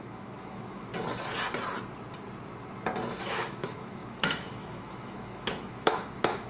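A cooking spoon stirring thick white sauce with chicken meatballs in a pot, scraping and swishing against the pot's sides. A few sharp knocks of the spoon on the pot come in the second half.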